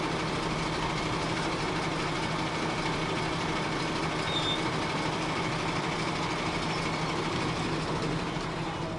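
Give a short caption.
Road traffic beside a stopped tram.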